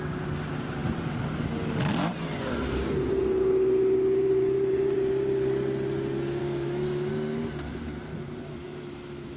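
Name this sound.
car engine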